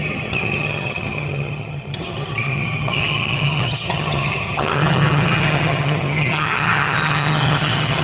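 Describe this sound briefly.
Badminton doubles play: rackets striking the shuttlecock and shoes squeaking in short high chirps on the court mat, echoing in a large hall.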